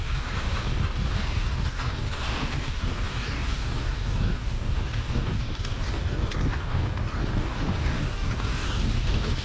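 Steady wind rumble buffeting the camera microphone on a moving mountain bike, mixed with the noise of the bike rolling over a wet, muddy trail.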